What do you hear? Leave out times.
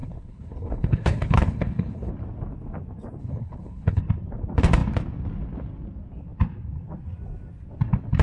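Aerial firework shells bursting in a sustained barrage.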